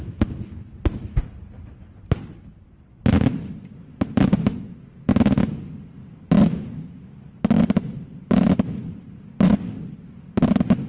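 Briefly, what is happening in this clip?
Daytime aerial fireworks.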